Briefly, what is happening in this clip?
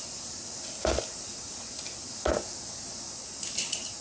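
Scattered light taps and clinks of a knife and burfi pieces against stainless steel plates as cut squares of coconut burfi are lifted out, about half a dozen sharp taps spread out.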